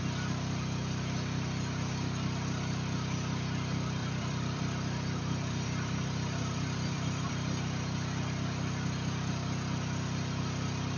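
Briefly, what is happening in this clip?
Groundhog KH14G mini excavator's engine idling steadily, left running with the machine parked.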